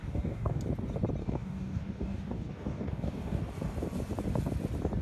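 Aquarium air pump buzzing steadily, with air bubbles gurgling and popping in the tank water.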